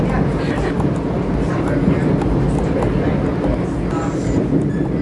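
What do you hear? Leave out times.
Passenger train running at speed, heard from inside the car as a steady rumble with a few faint clicks.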